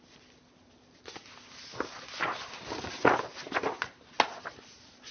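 Paper pages of a picture book being handled and turned. A rustle starts after a quiet second or two and carries a few sharp paper snaps, then dies down near the end.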